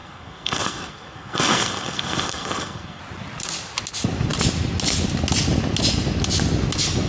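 Hammer driving a metal tent peg: sharp metallic strikes about two a second, each with a short ringing ping, starting about three and a half seconds in.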